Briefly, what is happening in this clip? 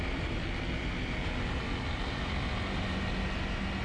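Dual-sport motorcycle engine running under way on a gravel road.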